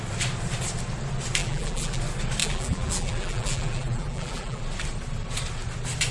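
Steady low rumble of a ferry's engines and machinery carried through the ship, with irregular light clicks and taps on top.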